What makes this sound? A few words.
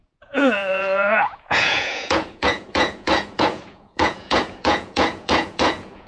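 hammer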